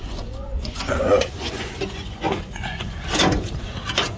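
Handling noises: a few sharp taps and knocks with some rubbing, as a hand works around bare, rusted car floor and chassis metal.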